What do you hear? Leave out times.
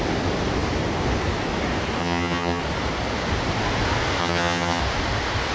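Surf breaking and washing up a sandy beach, a steady rush of waves.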